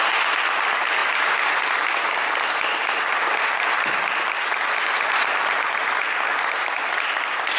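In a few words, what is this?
applause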